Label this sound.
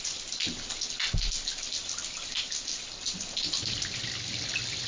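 rain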